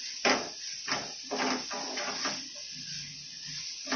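Sliced onions and green chillies sizzling in oil in a nonstick pan while a spatula scrapes and stirs through them in quick strokes about every half second. The stirring pauses for about a second and a half, then one more stroke comes near the end.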